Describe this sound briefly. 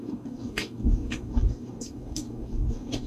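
A person biting and chewing margherita pizza: scattered small crunches and wet mouth clicks, with low thumps, over a faint steady hum.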